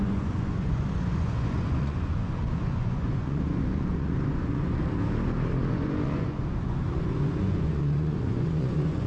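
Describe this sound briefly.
Road traffic on a city street: cars passing, a steady hum of engines and tyres.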